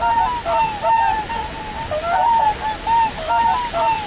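A large flock of swans calling, many short overlapping calls, several a second.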